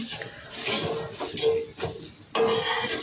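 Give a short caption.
A metal spatula scraping and tapping against an iron tawa as an aloo paratha frying in oil is lifted and flipped, with faint sizzling.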